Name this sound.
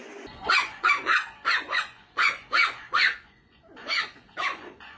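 dog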